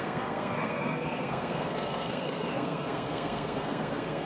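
A steady engine drone that holds level without a break.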